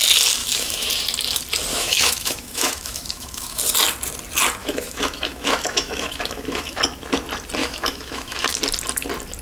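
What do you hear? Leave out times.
Close-miked eating: crisp fried chicken crunching under the teeth.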